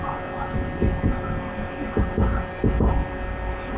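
Soft, low thumps of hands pressing and folding biscuit dough on a floured wooden cutting board, about half a dozen, the loudest near three seconds in, over a steady electrical hum.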